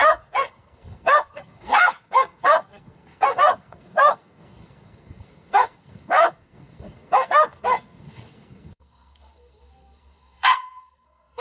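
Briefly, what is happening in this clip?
Dogs barking.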